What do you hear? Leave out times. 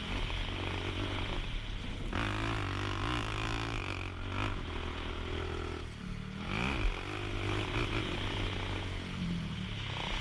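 Dirt bike engine being ridden hard around a motocross track.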